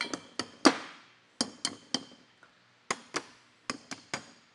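Sharp, irregular taps on a hammer-formed sheet-metal panel, each with a short metallic ring. They come in quick runs of a few strikes, the loudest a little under a second in.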